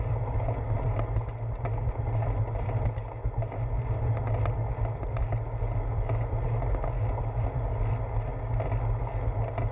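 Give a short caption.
Steady rumble of a bicycle rolling along a concrete sidewalk, picked up by an action camera mounted on the seat post: road vibration and wind noise, with small scattered knocks from bumps in the pavement.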